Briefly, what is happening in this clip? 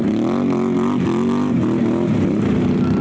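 A 4x4 quad ATV's engine revving up and dropping back again and again as the machine churns under load through a deep, water-filled mud bog.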